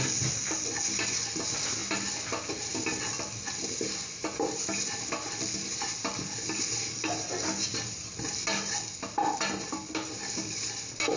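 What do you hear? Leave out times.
Chopped chayote, onion and shallots sizzling in oil in a metal pan as they are stirred, with a steady hiss and frequent irregular scrapes and knocks of the stirring utensil against the pan.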